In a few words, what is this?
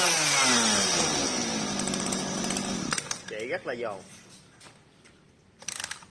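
brush cutter engine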